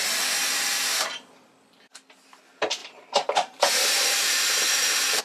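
Cordless drill-driver on slow speed spinning a socket on a cover screw in two runs, one just after the start and one about three and a half seconds in. Between them come a few clicks and knocks from the drill being handled.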